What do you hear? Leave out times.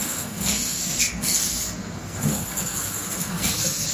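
Automatic L-type sealing and shrink-wrapping machine running.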